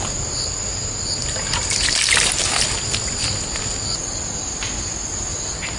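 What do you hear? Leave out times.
Insects chirring in a steady high-pitched drone.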